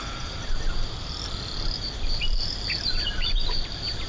Coomba Park NSW, Australia - Imagine Early Morning
Imagine, Coomba Park. Early morning recording of birds, farm animals and water pump. Recorded on a Zoom H1 stereo recorder.